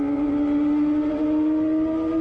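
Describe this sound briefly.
Kawasaki ZX-25R inline-four engine through an aftermarket Pro Race exhaust, heard close to the exhaust tip while riding. The high-pitched exhaust note rises and falls with the revs and steps suddenly in pitch at several gear changes.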